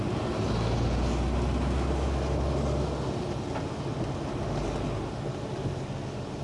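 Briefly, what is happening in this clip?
Lorry cab interior on a wet road: the engine runs steadily under tyre noise from the wet tarmac.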